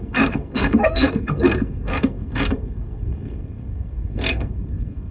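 Socket ratchet wrench clicking as a 12 mm alternator bracket bolt is run in: rapid clicks about twice a second for three seconds, then two more single clicks near the end.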